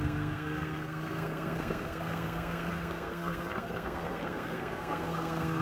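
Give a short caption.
Snowmobile engine running as the sled travels.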